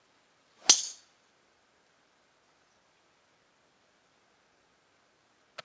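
Golf driver's club head striking a teed golf ball on a tee shot: one sharp crack with a brief ring about a second in. A short faint click follows near the end.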